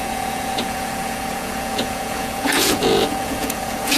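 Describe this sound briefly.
Osborne 1's 5¼-inch floppy drive running as it boots CP/M.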